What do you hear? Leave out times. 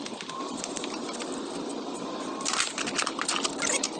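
Skateboard deck hitting concrete during failed heelflip attempts.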